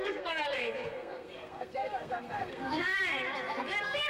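Speech only: people talking, with background chatter.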